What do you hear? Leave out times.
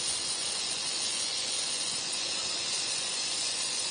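Helicopter engine running steadily on the ground: an even, hissing whine that does not change.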